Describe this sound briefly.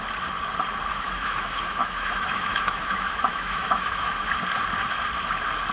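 Sailing catamaran's hull rushing through the water, a steady wash of spray and hiss with a few brief sharp slaps of waves against the hull.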